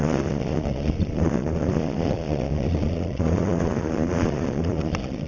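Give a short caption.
Wind rumbling on a skier's camera microphone during a fast downhill run.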